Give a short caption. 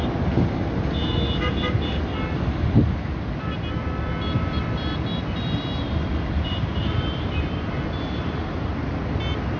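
Steady urban road traffic noise with many short vehicle horn toots scattered throughout, some overlapping.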